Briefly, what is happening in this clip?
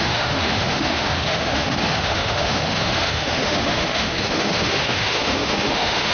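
Steady mechanical running with a rattle, from the motor-driven rotating freezing drum of a roller ice-cream machine.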